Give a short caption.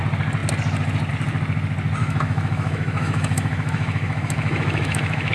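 Steady low hum of an engine running close by, with the light crackle of a wood fire. A few sharp clinks come from a steel ladle against a steel pot as tea is stirred and poured.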